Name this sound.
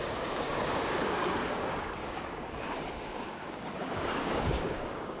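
ocean waves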